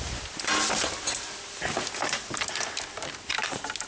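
Handling noise of audio leads and plugs being moved about: scattered small clicks and knocks, with a brief rustle about a second in.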